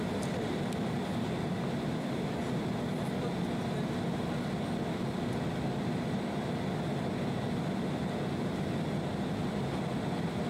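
Steady cabin noise of an Embraer 190 airliner in flight, heard from a window seat beside its wing-mounted turbofan: a constant low rumble of engine and airflow with faint steady high tones over it.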